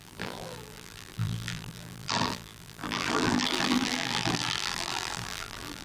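Toilet flushing: a sharp click of the cistern's flush button about two seconds in, then a couple of seconds of rushing water that tapers off.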